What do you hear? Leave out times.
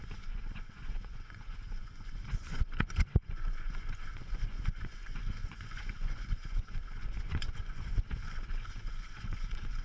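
Mountain bike riding down a leaf-covered forest trail.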